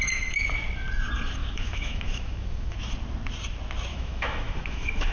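Chalk writing on a blackboard: irregular short scratching strokes with small taps as words are written out.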